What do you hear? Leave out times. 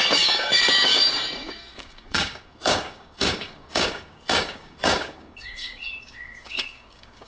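Stick (arc) welder joining the ends of a steel rebar ring: a steady electrical hum broken by several short bursts of arc crackle.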